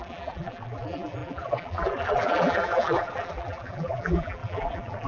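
Small waves lapping and trickling against shoreline rocks, with scattered faint clicks and one brief louder knock about two and a half seconds in.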